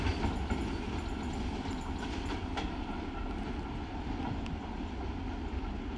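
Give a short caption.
A long freight train of covered BCNA wagons rolls past at speed, its wheels rumbling and clattering on the rails. The sound fades steadily as the brake van goes by and the train draws away.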